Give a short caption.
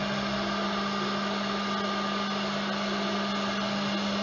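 REU1325A CNC router running with a steady high-pitched motor whine over a constant hiss while its gantry travels along the vacuum table.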